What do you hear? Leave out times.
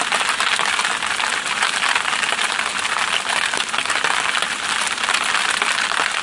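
Steady rain pattering, a dense crackle of drops.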